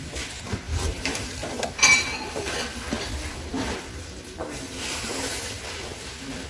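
Shop ambience, a low murmur, with a single bright, ringing clink of hard goods about one and a half seconds in.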